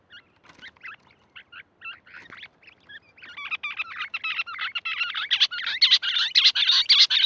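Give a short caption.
Lahori quail calling in long runs of rapid, harsh pulsing notes.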